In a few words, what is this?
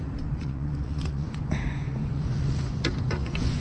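handling noise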